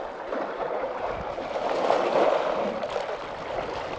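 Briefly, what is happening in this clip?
Small waves washing and surging over rocks at the water's edge.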